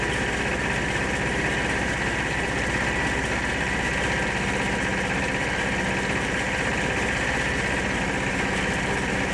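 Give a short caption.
Small vintage tractor's diesel engine running steadily under load while towing a loader wagon, with a steady high whine over the engine note.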